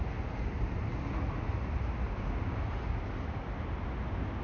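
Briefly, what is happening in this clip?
Steady low rumble of road traffic, with no separate events standing out.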